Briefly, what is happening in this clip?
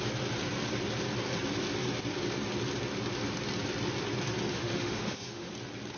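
Shell pasta and vegetables sizzling in a nonstick frying pan while a steel spatula stirs and scrapes through them, with a few sharp clicks of the spatula on the pan, over a steady low hum.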